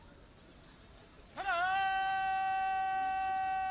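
A man's long, drawn-out shouted drill command on one held, steady pitch, beginning about one and a half seconds in with a slight upward scoop and sustained to the end.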